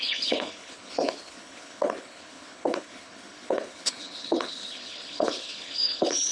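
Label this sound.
footsteps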